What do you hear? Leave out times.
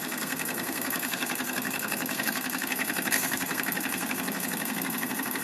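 Jensen live-steam toy engine running steadily under steam from its miniature boiler: a fast, even mechanical clatter over a constant hiss.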